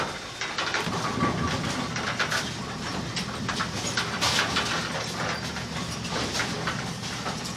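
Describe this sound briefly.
Kegel Pin Shine bowling-pin cleaning machine running.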